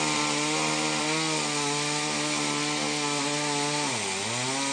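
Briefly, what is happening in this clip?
Two-stroke chainsaw ripping a log lengthwise at full throttle.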